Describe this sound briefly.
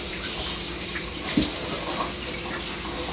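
Kitchen sink tap running in a steady rush of water as a hand is rinsed under it.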